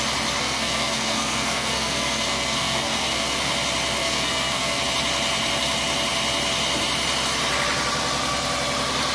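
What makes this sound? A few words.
truck engine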